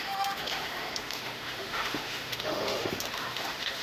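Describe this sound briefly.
Dried salted fish (daing) frying in hot oil in a wok: a steady sizzle with scattered crackling pops.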